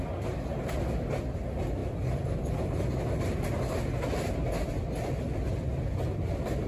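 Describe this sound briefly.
Vintage New York City subway train rolling into the station and along the platform at close range.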